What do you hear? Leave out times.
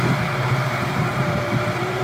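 Kubota tractor's diesel engine running while it pulls a disc plow through a muddy paddy.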